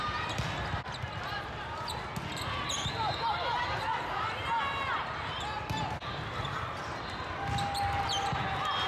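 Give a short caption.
Busy indoor volleyball tournament hall: a steady din of many voices from players and spectators, with repeated thuds of volleyballs being hit and short high squeaks of sneakers on the court.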